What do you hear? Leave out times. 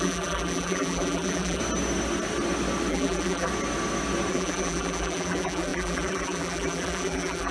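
Star SST-16 CNC Swiss-type lathe running its machining cycle: a steady machine hum and whine of several fixed tones over an even hiss, with a few faint ticks.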